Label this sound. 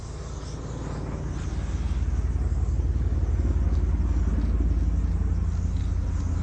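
engine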